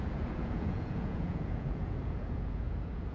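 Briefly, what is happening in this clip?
Steady city road traffic, a low, even rumble of passing vehicles.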